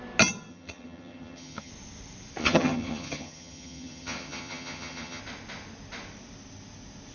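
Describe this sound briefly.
Metal parts being handled on a shop workbench: a few sharp metal knocks and clinks.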